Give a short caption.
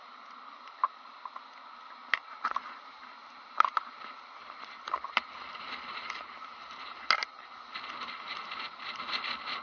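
Muffled noise through an action camera's waterproof housing as it is carried about.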